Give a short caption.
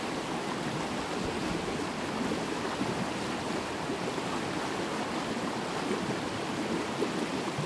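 Yeşilırmak river flowing: a steady, even rush of water with no distinct splashes.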